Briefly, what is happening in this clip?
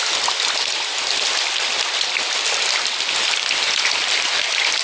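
Heavy rain falling on shallow floodwater and wet paving: a steady, dense hiss of rain with many small drop ticks throughout.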